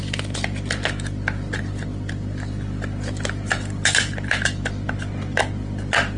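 Hard plastic-and-metal clicks and knocks of an Umarex HDP .50 pistol's slide being fitted back onto its frame over the recoil spring: a few light clicks, then several sharper clacks in quick succession in the second half.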